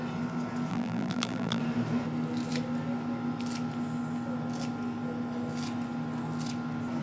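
Kitchen scissors snipping green onion, with sharp cuts about once a second, over a steady low hum.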